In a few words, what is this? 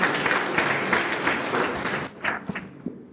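applause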